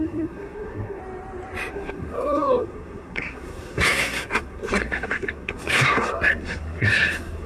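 Cat chewing and gnawing a silver vine stick: a run of short crackling clicks and a few brief rough bursts, mixed with small mewing murmurs, one bending in pitch about two and a half seconds in and another short mew around six seconds.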